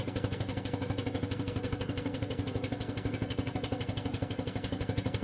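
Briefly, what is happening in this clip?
Pneumatic drum tipper's air-driven hydraulic power unit running steadily as it lifts a clamped 220-litre drum, a loud, fast, even pulsing.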